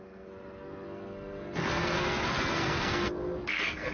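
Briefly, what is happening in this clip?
Sports cars racing.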